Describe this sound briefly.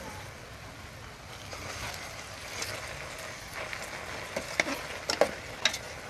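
Dark soy braising liquid simmering in a large aluminium pot, with a metal ladle clinking against the pot now and then.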